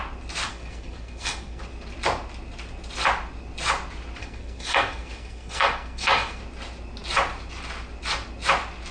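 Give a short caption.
Knife chopping vegetables on a cutting board.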